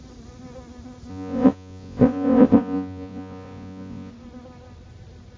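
A flying insect buzzing close to the microphone: a steady hum that grows louder toward the middle and fades away again, with three or four sharp taps around its loudest point.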